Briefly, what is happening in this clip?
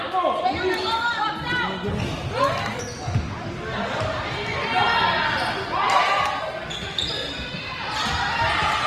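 Basketball game sound in a gym: a ball bouncing on the hardwood floor, with players' and spectators' voices calling out and shouting.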